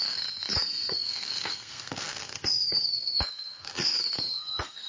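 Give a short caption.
Fireworks going off in quick succession.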